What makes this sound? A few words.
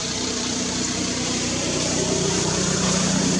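engine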